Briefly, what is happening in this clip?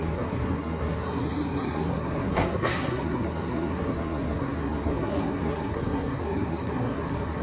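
Cummins ISC diesel engine and ZF Ecomat automatic transmission of a 1999 NovaBus RTS city bus, heard from on board and running steadily, with a constant hum over the engine drone.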